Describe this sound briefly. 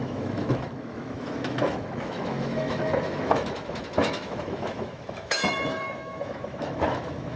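Vintage electric tramcar running on street track.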